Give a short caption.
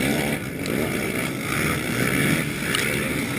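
Racing quad bike engines running hard, the pitch climbing in steps as the quad accelerates down the track.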